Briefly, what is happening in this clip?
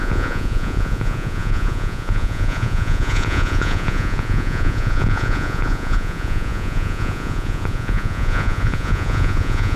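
Snowboard sliding and carving over rough, firm snow: a continuous scraping hiss that swells and fades with each turn, over a steady rumble of wind on the microphone.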